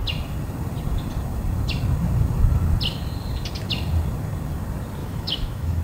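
Songbirds chirping sparsely: about half a dozen short, high calls spread a second or more apart, one with a brief held note, over a faint low outdoor rumble.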